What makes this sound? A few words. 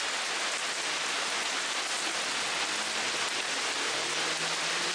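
rain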